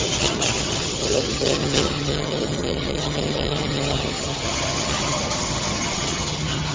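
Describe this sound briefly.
Handheld rotary buffer with an abrasive disc grinding the rubber of a large tyre's sidewall, a steady hissing whir, buffing the damaged area during a sidewall repair.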